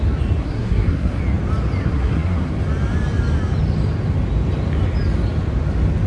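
Steady low outdoor rumble with scattered short bird chirps and whistles over it.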